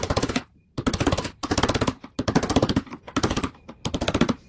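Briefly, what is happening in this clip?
A hand chisel paring a Cuban mahogany guitar neck, shaping the carve.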